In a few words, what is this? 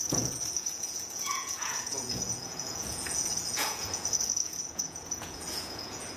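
cat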